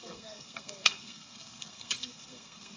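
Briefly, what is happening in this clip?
Meat, seafood and chillies sizzling on a tabletop Korean barbecue grill pan, with metal tongs clicking sharply against the pan a few times as the food is stirred.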